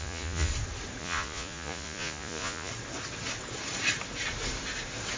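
Silicone pastry brush spreading oil over a large metal tray in short, irregular strokes.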